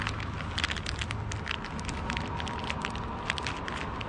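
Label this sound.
dog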